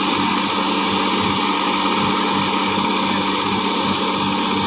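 Diesel tractor engines running steadily in a continuous drone, with a hiss of noise over it.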